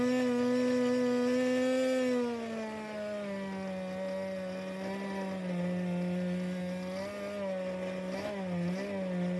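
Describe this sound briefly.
Pro .15 two-stroke nitro glow engine running on a bench with its throttle worked by hand.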